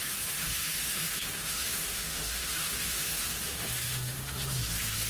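Shower running: a steady hiss of water spraying and splashing in the shower stall.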